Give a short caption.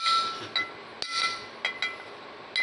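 Hammer tapping a copper punch to drive a new bushing into the bore of a John Deere 4400 combine's center drive pulley, working around its rim.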